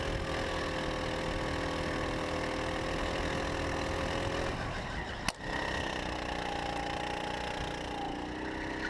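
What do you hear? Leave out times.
Go-kart engine heard onboard, its pitch falling and rising repeatedly as the kart slows for corners and accelerates out of them.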